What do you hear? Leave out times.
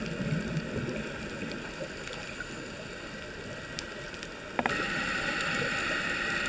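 Underwater ambient noise.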